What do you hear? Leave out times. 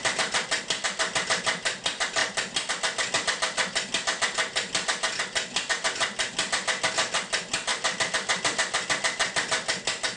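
Homemade single-valve engine running under its own power, with a continuous rapid, noisy clatter from its ratchet cam drive. It runs unevenly, which the builder puts down to the ratchet drive causing jitter in the valve timing.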